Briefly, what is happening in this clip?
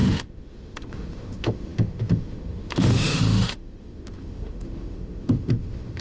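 Cordless drill/driver running in about five short bursts, its motor whining up with each one as it backs out sheet-metal screws on an air handler's access panel. Small clicks and knocks of handling come in between.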